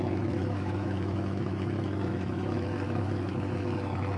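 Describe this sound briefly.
Handheld thermal fogger's pulse-jet engine running with a steady, loud, low-pitched drone as it blasts out insecticide fog.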